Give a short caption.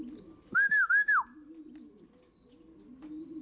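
Racing pigeons cooing in the loft.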